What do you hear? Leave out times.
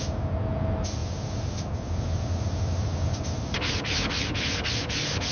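Hand wet-sanding of a car's painted panel.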